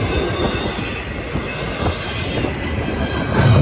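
Double-stack intermodal well cars rolling past over a grade crossing: a steady rumble and clatter of steel wheels on the rails, louder near the end.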